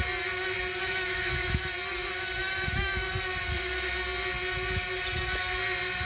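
DJI Mini quadcopter hovering side-on, its four propellers giving a steady whine of several held tones with a gurgling interference between them, louder than in the fore-and-aft orientation. Low gusts of wind buffet the microphone now and then.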